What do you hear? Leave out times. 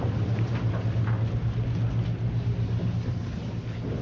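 A party boat's engine running with a steady low drone, with scattered light clicks and knocks over it.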